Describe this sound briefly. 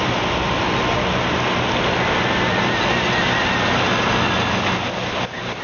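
Road traffic on a city street.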